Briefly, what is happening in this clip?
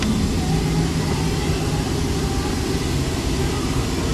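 Steady low mechanical hum throughout.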